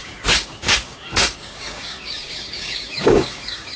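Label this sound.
smacks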